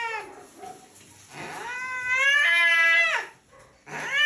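Domestic cat yowling angrily while restrained: a long yowl trailing off about half a second in, a second long yowl from about 1.5 to 3.5 seconds, and a third beginning near the end. Each call is loud and drawn out and falls in pitch as it ends.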